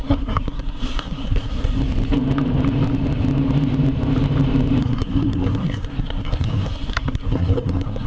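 Electric commuter train running on rails, heard from inside the leading car: a steady motor hum with scattered clicks from the wheels on the track.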